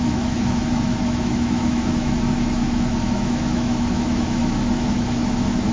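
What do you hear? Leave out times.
Steady mechanical hum with one strong low tone and fainter higher tones above it, unchanging throughout.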